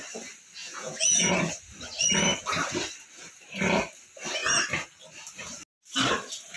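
A nursing sow grunting repeatedly while her piglets suckle, with short high-pitched piglet squeals about one and a half seconds in.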